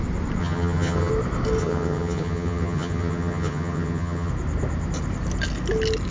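Crickets chirping in a steady, even pulse. A pair of short low beeps from the phone line, heard while the call waits on hold, comes about half a second in and again near the end.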